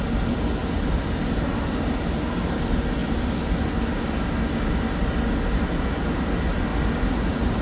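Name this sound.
insects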